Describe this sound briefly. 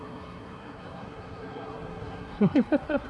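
Steady outdoor background noise.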